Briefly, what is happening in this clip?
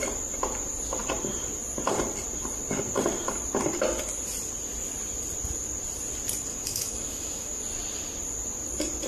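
Irregular small clicks, taps and rustles as screws are fitted by hand into a plastic TV stand neck and its cling-film-wrapped base.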